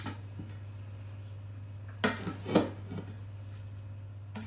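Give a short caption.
A stainless steel colander knocking against a ceramic baking dish as cooked pasta is tipped out of it.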